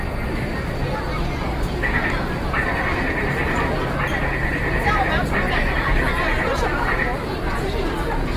Taipei Main Station, Taiwan - soundwalk
Convert other routes at the station, Sony PCM D50 + Soundman OKM II